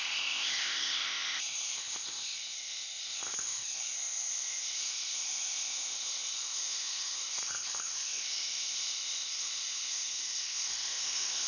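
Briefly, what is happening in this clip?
Homelite XL 26.2cc two-stroke chainsaw engine running after a long layup, its speed rising and falling repeatedly. Its idle, set a little high, is being turned down at the carburetor.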